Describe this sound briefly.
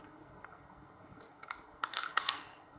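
Plastic Lego bricks being handled and pressed together, giving irregular clicks and short scrapes.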